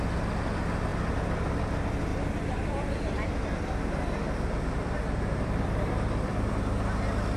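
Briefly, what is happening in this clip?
Heavy vehicle engine running steadily with a constant low drone, with people's voices in the background.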